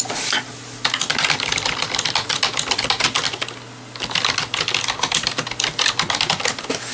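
Typing on a computer keyboard: a couple of single clicks, then two quick runs of keystrokes with a short pause between them, over a low steady hum.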